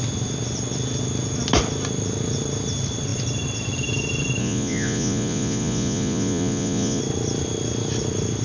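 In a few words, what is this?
digging tool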